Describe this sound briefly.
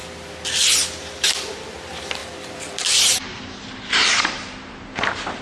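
Sheet of paper being sliced by a handmade folding knife with a blade ground from an old file: about seven short hissing swishes, one per cut, testing the edge's sharpness, over a steady low hum.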